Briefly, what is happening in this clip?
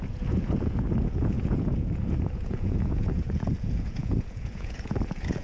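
Wind blasting the microphone of a GoPro Hero 5 Session on a Polygon Siskiu D5 mountain bike during a downhill trail run. Tyres rumble over the dirt and the bike rattles and knocks over the bumps.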